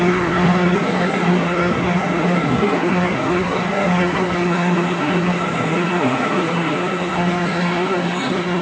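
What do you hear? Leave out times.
CPTM series 9500 electric multiple-unit train rolling slowly along the platform as it pulls in, with a steady low hum and a faint high whine under the running noise of the wheels.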